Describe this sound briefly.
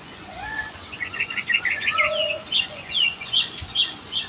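Several wild birds chirping and calling in a morning chorus.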